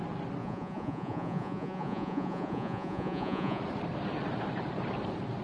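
Steady rush of a boat running on choppy harbour water: engine and water wash blended into an even noise.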